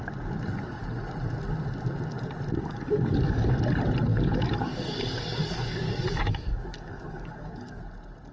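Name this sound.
scuba regulator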